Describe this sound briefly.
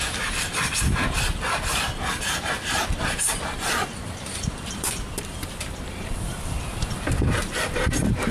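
Sandpaper rubbing over a boat's hull in quick, repeated rasping strokes, with no motor sound.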